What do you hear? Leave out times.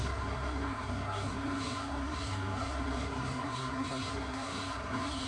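Wood lathe running with a steady hum while a turning tool cuts the rim of a spinning redgum bowl, making a hissing scrape in repeated short passes.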